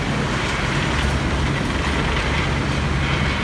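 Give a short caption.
Tougnète gondola lift running, a steady low mechanical hum of the haul cable and lift machinery, with the cable passing over the tower's sheave wheels.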